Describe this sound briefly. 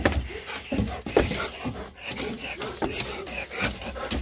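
A goldendoodle panting while its claws tap and skitter on wooden deck boards as it prances and spins in excitement for food.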